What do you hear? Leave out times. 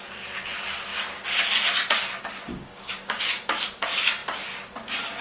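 A hand spreader scraping white wood glue across a plywood panel in short, irregular repeated strokes.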